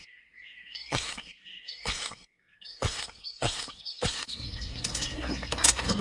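Small birds chirping, with about six short sharp scrapes, roughly half a second to a second apart, as fingers work seeds into loose sand. About two thirds of the way through, a low, even rushing noise sets in.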